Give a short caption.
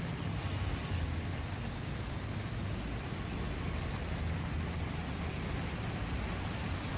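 Steady downtown street ambience in wet, snowy weather: a low hum of city traffic under an even hiss.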